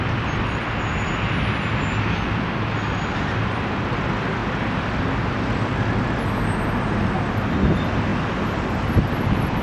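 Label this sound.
traffic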